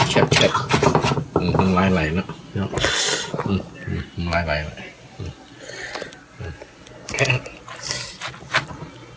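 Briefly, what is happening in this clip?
Wooden pestle knocking rapidly and irregularly in a wooden mortar as papaya salad is pounded and turned over with a spoon.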